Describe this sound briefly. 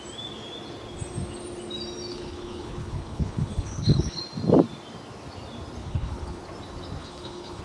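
Small birds chirping with short high calls scattered throughout.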